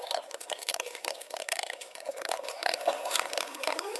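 Gloved hands patting and packing a heap of snow: an irregular run of short crunchy pats and scrapes.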